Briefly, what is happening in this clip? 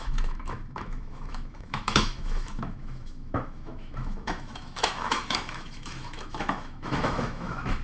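Cardboard box and packaging being opened and handled.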